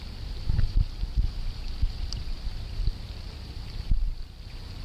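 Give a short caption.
Light rain falling on water.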